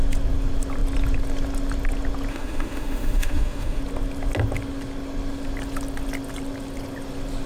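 Water trickling from a hanging camp-shower bag onto a wet puppy in a plastic tub, over a constant low rumble and a steady hum, with a single sharp click midway.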